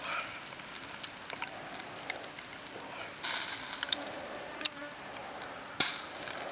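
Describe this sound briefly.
Eating with chopsticks from a bowl: irregular sharp clicks of chopsticks against the bowl.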